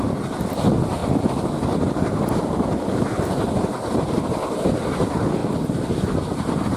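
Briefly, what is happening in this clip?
Wind rushing over the microphone from an open carriage window, over the steady running noise of a train hauled by Garratt steam locomotive 6029.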